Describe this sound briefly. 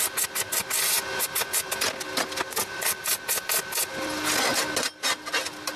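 Quick repeated scraping strokes on welded steel pieces.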